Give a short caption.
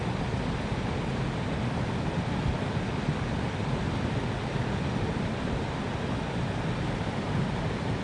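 Steady, even rushing noise with no distinct events, level throughout.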